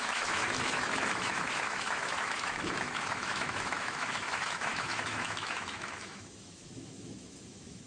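Audience applauding, a dense patter of clapping that fades out after about six seconds and leaves only faint room noise.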